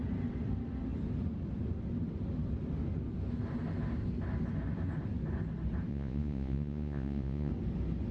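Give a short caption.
Inside a PKP EN71 electric multiple unit: steady low running rumble as the train rolls slowly along the platform, drawing to a stop.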